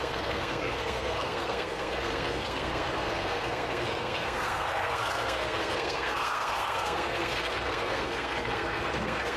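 Beef and bell peppers sizzling in a hot wok as they are stirred, with crackling and the spatula scraping the metal. A knock comes just before the sound cuts off suddenly near the end.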